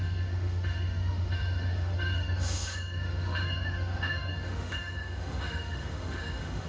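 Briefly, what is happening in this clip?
Amtrak GE P42DC Genesis diesel locomotive and its passenger train pulling into a station.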